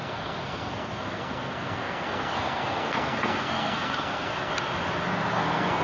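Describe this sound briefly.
Airbus A320-214 on final approach with its landing gear down, its CFM56 turbofan engines making steady jet noise that grows gradually louder as the airliner nears.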